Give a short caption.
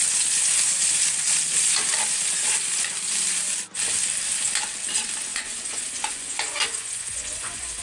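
Sliced onion and garlic sizzling in hot oil in a metal wok.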